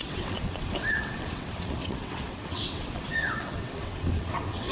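A pen of Ile de France sheep moving about on straw bedding: rustling with scattered light knocks, and two short high chirps.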